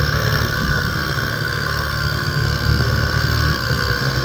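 Inverter air-conditioner compressor running steadily, with a low hum and a steady high whine, pumping discharge pressure up to about 350 psi during a compression test.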